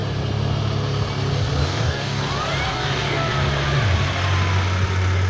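MAN tractor unit's diesel engine running as the truck drives slowly past close by, a low steady drone whose note drops about four seconds in as it goes by.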